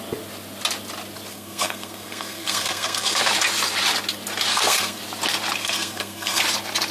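Aluminium foil and plastic wrapping crinkling and rustling as they are handled and unwrapped, in an uneven string of crackly bursts, loudest about four and a half seconds in.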